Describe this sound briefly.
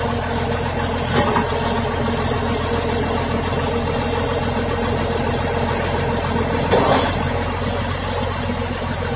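Crane truck's engine running steadily at idle.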